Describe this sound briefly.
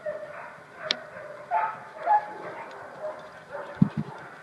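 Dogs barking, overlapping and continual.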